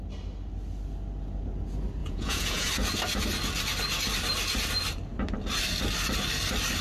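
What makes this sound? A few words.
coffee beans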